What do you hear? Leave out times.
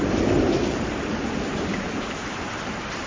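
Steady rain falling, with thunder rumbling.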